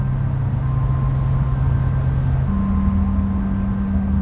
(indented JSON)
{
  "title": "Cologne, Skulpturenpark, Deutschland - What every gardener knows",
  "date": "2013-10-19 16:28:00",
  "description": "\"What every gardener knows\" is an outdoor audio installation of Susan Hiller in the Skulpurenpark Koeln. Strong traffic noise in the background",
  "latitude": "50.96",
  "longitude": "6.97",
  "altitude": "48",
  "timezone": "Europe/Berlin"
}